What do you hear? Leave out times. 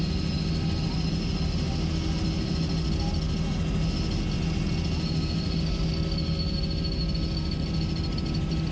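Helicopter in flight, heard from inside the cabin: a steady loud drone of engine and rotor with a thin high whine that drifts slowly up in pitch.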